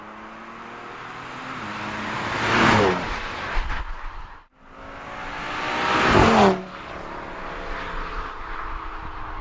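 Turbocharged sports cars, an Audi RS3 five-cylinder and a BMW M2 Competition six-cylinder, accelerating hard past the roadside, the exhaust pitch dropping as each car goes by. Two loud pass-bys come one after the other, split by a sudden cut. Then an engine runs on at high revs, which dip and climb again near the end as at a gear change.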